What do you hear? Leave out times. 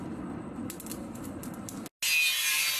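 Handheld angle grinder cutting into a steel tractor plough disc.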